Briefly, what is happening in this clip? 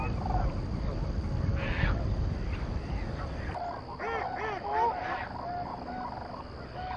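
A mix of wild waterbird calls.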